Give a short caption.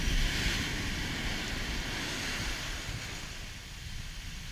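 Heavy surf breaking and washing up a sandy beach.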